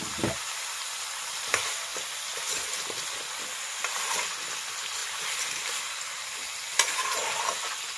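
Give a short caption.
Pork and taro frying in an oiled metal wok with a steady sizzle. A metal ladle scrapes and knocks against the pan as the pieces are stirred.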